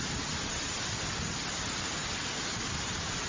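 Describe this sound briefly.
Waterfall: water cascading down a steep rock face in a steady, unbroken rush with a bright hiss.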